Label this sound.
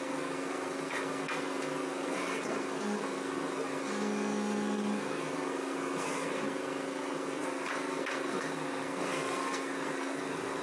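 CNC lathe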